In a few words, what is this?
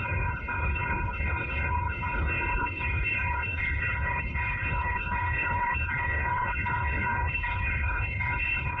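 crossing bell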